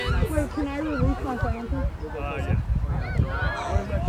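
Indistinct shouting and calling voices of players and spectators across an outdoor playing field, several short raised calls overlapping.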